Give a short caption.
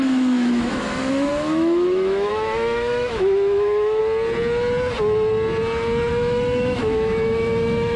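2007 Yamaha YZF-R6's inline-four engine at high revs on a track lap. It climbs through several quick upshifts and holds high along a straight.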